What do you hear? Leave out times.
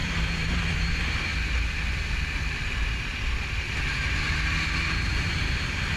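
BMW S1000RR inline-four sport motorcycle riding along, its engine running under a heavy low rush of wind on the microphone, with a steady high-pitched whine.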